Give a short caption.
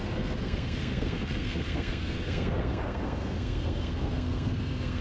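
Outboard motor of a small panga running steadily at cruising speed, a constant low drone, with wind buffeting the microphone.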